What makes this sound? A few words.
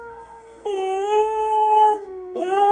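dog howl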